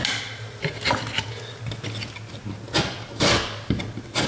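Utility knife scraping and slicing the ragged paper and gypsum edges of drywall around an electrical box, in a few short rasping strokes, with a sharp click about a quarter second in.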